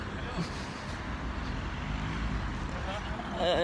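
Steady low rumble of engines and road traffic on a city street, with a faint engine hum in the middle; a man's voice starts near the end.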